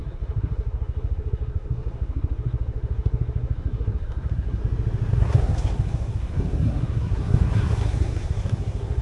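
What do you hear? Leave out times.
Motor scooter engine running while riding, heard from the rider's seat.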